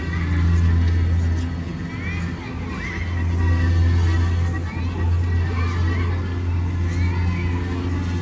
Renovated central square of Panevezys city. People, christmas tree...
Panevėžio apskritis, Lietuva, 21 November 2020